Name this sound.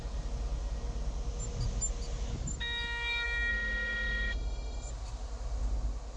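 motor grader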